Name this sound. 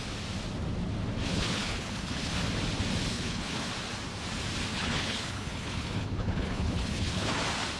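bow wave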